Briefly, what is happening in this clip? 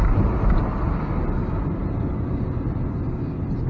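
Steady low rumble of road and engine noise inside a moving diesel car's cabin.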